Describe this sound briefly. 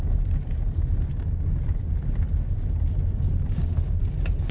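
Steady low rumble of a car driving slowly along a city street, heard from inside the car.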